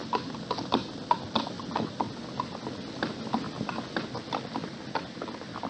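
Hooves of laden pack animals clip-clopping on a stony track, an irregular run of sharp knocks, a few each second.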